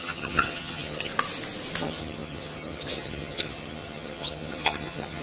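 Scattered light clicks and clinks of plastic fittings and containers being handled inside an open refrigerator, over a faint steady hum.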